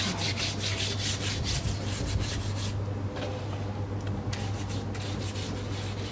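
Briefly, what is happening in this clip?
Toothbrush scrubbing a wheel rim with a wet baking soda and lemon juice paste.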